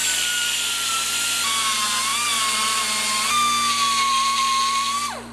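Die grinder with a carbide burr spinning up to a high whine, then cutting into the edge of a freshly cut hole in steel plate to clean it up. The pitch drops about a second in as the burr bites, and the grinder spins down just before the end.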